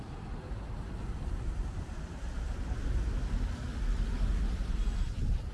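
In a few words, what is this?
road traffic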